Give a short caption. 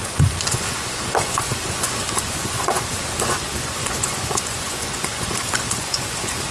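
Wood campfire crackling with scattered sharp pops.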